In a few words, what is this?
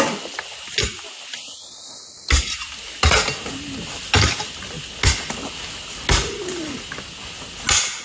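hoe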